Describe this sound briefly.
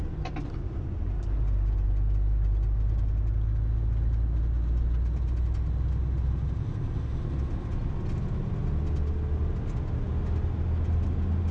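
Mercedes-Benz truck running on the road, heard from inside the cab: a steady low engine drone with road noise.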